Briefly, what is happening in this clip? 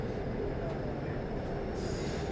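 Seoul Metro Line 1 subway train running between stations, heard from inside the carriage: a steady rumble of wheels and running noise that slowly grows louder.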